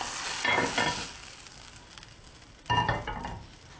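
Hot frying pan's sizzle dying away as a folded omelette is slid out onto a china plate. There is a sharp knock just over half a second in and a ringing clink of crockery about three seconds in.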